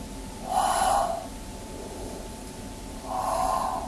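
A woman's audible breaths during a dumbbell curl-and-press exercise: two breaths, one about a second in and one near the end.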